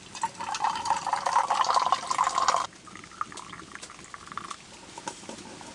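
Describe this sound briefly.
A hot drink poured from a small titanium teapot into a metal mug.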